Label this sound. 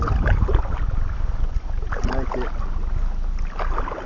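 wind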